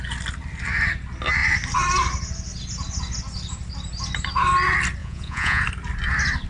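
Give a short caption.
Grape juice poured from a plastic pitcher over ice cubes into a glass, in two pours.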